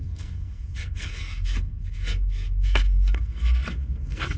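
Hands working a rubber hose with a brass hose joiner onto a transmission oil cooler line: irregular rubbing and scraping of rubber against metal fittings, with one short sharp sound about three seconds in.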